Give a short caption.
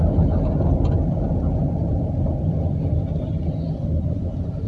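In-cabin drone of a 1999 Chevrolet Astro van's 4.3-litre V6 and its tyres while driving, with a few short bumps along the way.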